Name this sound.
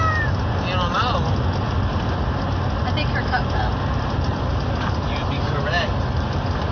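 toddler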